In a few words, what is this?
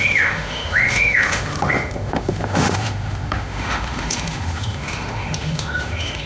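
whistle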